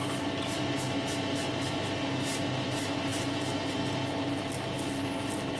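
Fatip Piccolo open-comb safety razor scraping through three days' stubble on the neck in short, repeated strokes, over a steady low hum.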